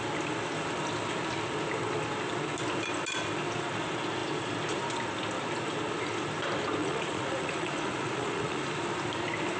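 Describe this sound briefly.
Sweet potato slices frying in oil in a pan, sizzling steadily.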